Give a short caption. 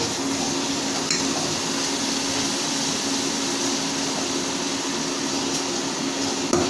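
Chopped onion, ginger-garlic and curry and coriander leaves sizzling in oil in a stainless steel kadai.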